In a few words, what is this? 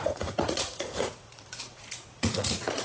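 plastic wrapping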